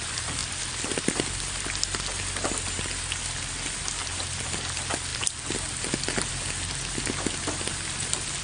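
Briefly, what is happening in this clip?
Steady rain falling: an even hiss with many separate drops landing close by, a few of them louder now and then.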